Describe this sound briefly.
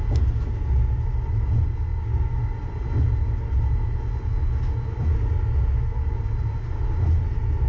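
Uijeongbu light rail train, a Siemens VAL 208 rubber-tyred driverless car, running along the line, heard from inside the car: a steady low rumble with a faint steady whine from the drive.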